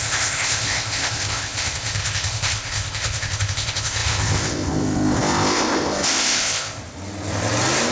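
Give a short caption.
Carbureted 347 cubic inch small-block Ford V8 with a hydraulic roller cam running on an engine dyno.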